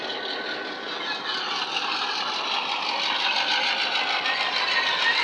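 Model 121 class diesel locomotive's LokSound 5 sound decoder playing a Wheeltappers diesel engine sound through a double iPhone speaker, getting steadily louder as the locomotive approaches.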